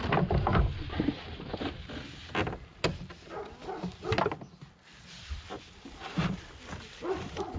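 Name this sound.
car battery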